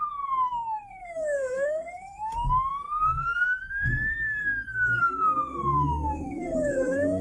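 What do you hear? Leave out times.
Ambulance siren on a slow wail.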